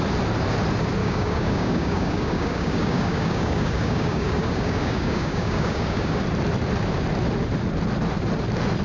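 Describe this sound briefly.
Motorcycle riding at highway speed: a steady rush of wind over the microphone with the engine running underneath.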